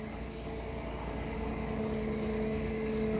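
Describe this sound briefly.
Liebherr wheel loader's diesel engine running, a steady hum with a few held tones that shift slightly in pitch, growing a little louder as the loader moves its arm in to lift a concrete pipe off the trailer from the side.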